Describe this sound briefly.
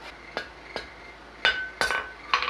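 Blacksmith's hammer striking work on a steel anvil.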